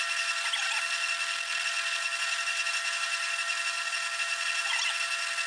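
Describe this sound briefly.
Craftsman Atlas metal lathe running, its motor and drive humming steadily as a parting tool is fed into the spinning workpiece.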